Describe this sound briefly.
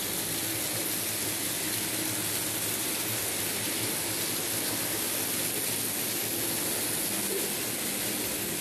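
Märklin H0 analog model train running along the track.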